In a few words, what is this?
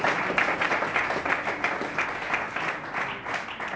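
audience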